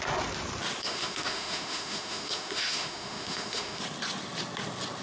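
Plastic spatula stirring rice and sausage in a nonstick skillet, scraping and tapping against the pan in irregular light scrapes and clicks, the sharpest about half a second in.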